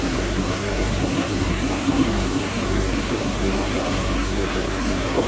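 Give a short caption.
Aquarium pumps and filtration running: a steady low hum with an even hiss over it.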